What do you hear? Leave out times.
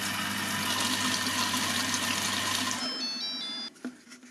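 Lidl Silvercrest Monsieur Cuisine Plus food processor's motor driving its whisk attachment to whip cream into chantilly.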